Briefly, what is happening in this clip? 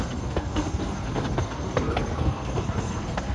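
East Broad Top No. 16 steam train running along the track: steady rumble and clatter of wheels on rail, with some steam hiss.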